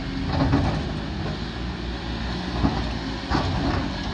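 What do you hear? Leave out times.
Diesel engines of a Kobelco crawler excavator and a JCB backhoe loader running steadily while they dig and push earth.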